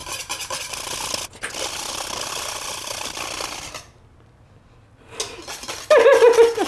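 Wire whisk beating thick, nearly finished mayonnaise by hand in a stainless steel bowl: rapid, even scraping strokes of the wires against the metal for about four seconds, as oil is drizzled in. It stops abruptly, and a woman's voice follows near the end.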